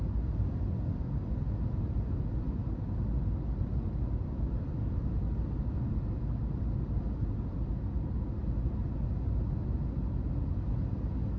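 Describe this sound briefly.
Steady low rumble of a car driving along a road, engine and tyre noise with no change in pace.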